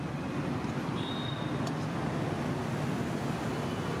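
Steady roadside traffic noise, with a short high tone a little after a second in and a single light click near two seconds.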